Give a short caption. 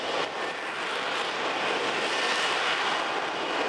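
F-35B fighter jet hovering, its jet engine and lift fan running in a steady loud roar with a high whine over it.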